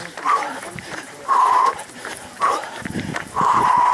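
A runner's heavy, rhythmic breathing, a hard exhale about once a second, with the light slap of running footsteps between breaths.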